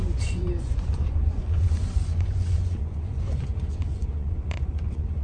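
Steady low rumble of a car in motion.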